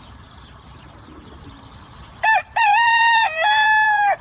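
A rooster crows once, about two and a half seconds in: a cock-a-doodle-doo lasting about two seconds, with a short first note and then longer held notes. Before it there is only a faint outdoor background.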